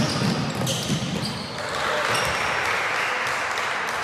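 A basketball being dribbled on a hardwood gym floor during a game, with a wash of game noise in the gym rising about two seconds in.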